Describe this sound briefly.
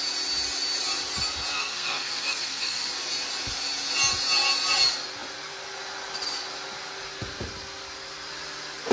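Cordless angle grinder with an abrasive flap or Scotch-Brite-type disc running against sheet-metal engine tin, a steady high whine with rubbing.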